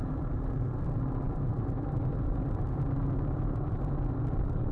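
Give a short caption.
Steady road and engine noise inside a moving car's cabin at highway speed.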